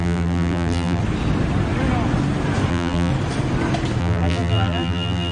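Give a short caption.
Busy street-market ambience: people talking all around and motor vehicle engines running close by, their pitch rising and falling as they move.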